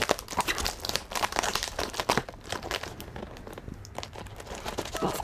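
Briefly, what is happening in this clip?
A large knife slitting the packing tape on a cardboard box, with crinkling and tearing of tape and cardboard.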